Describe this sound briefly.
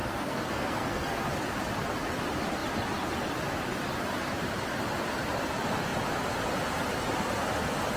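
Shallow mountain stream rushing over rocks and stones, a steady hiss of running water.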